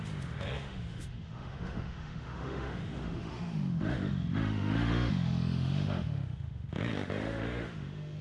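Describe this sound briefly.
Pit bike engine revving up and falling back again and again as the rider accelerates and brakes around a dirt track, with scraping and clatter from the ride.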